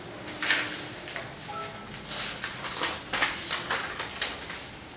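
Marker pen scratching on paper and loose paper sheets rustling as they are handled, a string of short scratchy sounds with a sharper one less than a second in.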